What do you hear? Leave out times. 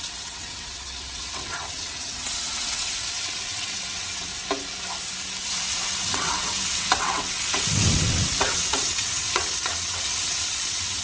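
Chopped onion, garlic, green pepper and tomato frying in a paella pan as a sofrito, a steady sizzle, while a long-handled metal skimmer stirs and scrapes across the pan.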